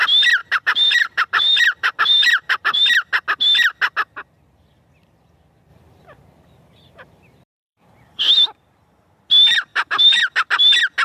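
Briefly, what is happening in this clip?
Grey francolin calling.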